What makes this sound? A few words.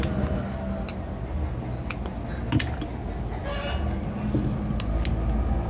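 screwdriver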